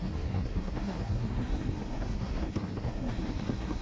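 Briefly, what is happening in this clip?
Freight train of covered hopper cars rolling past: a steady, loud rumble of steel wheels on rail with continuous clickety-clack.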